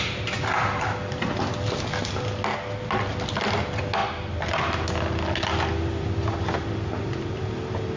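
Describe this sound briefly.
Cordless drill/driver screwing a door latch plate into the edge of an interior door: small clicks and rattles of screws and plate being set by hand.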